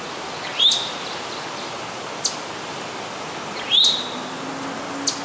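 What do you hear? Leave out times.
Eastern towhee calling close by.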